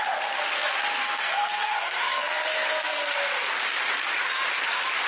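Audience applauding steadily and loudly, with a few voices calling out and cheering over the clapping in the first couple of seconds.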